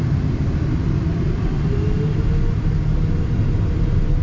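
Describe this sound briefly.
Cabin noise of a Boeing 777-300ER taxiing: a steady low rumble.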